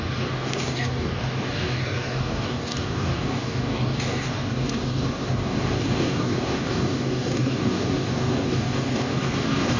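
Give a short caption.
Union Pacific freight train approaching, its diesel locomotive's low engine drone growing steadily louder.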